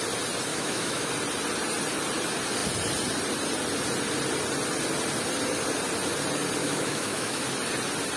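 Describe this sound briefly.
Steady rush of a shallow river flowing over and around rocks.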